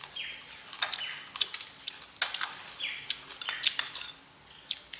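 Tableware clicking and clinking as chopsticks and spoons knock against bowls and a metal serving tray. Short high chirps from a bird come through every second or so.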